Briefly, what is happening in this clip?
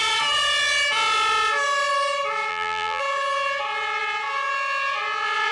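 Fire engine's two-tone siren alternating steadily between a high and a low note over the truck's engine rumble.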